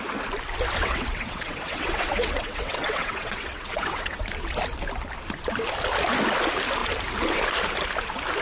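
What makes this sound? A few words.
sea waves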